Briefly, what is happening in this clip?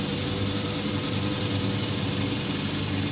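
Blown film extrusion plant running: a steady machine hum with a constant tone above it, unchanging throughout.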